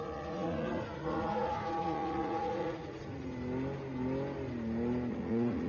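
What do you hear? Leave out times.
BMW E36 engine revving up and down hard as the car drifts in circles, its rear tyres spinning and squealing on the tarmac.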